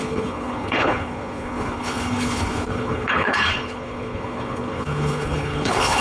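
Kitchen clatter of dishes being handled: three separate knocks and clinks, about a second in, midway and near the end, as a ceramic plate and other items are set down on a countertop.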